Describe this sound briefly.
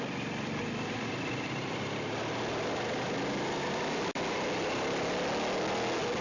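Suzuki TL1000R's V-twin engine running hard at road speed, heard from the rider's seat with wind rush.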